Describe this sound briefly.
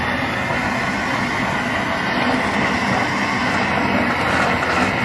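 Water and gas spraying out of an opened gas service pipe in a steady jet, as water that had got into the gas line is forced out.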